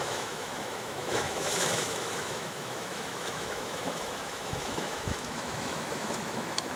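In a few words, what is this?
sea waves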